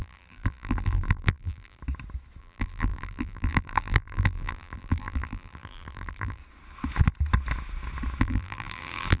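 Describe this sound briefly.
Downhill mountain bike descending a rough dirt forest trail: continuous, irregular rattling and knocking from the bike over bumps and roots, over a steady low wind rumble on the helmet camera's microphone.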